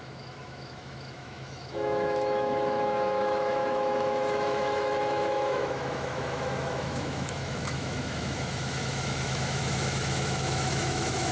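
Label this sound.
freight train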